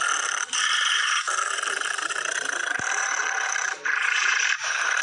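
Rottweiler snarling and growling aggressively, a harsh continuous noise broken off briefly a few times.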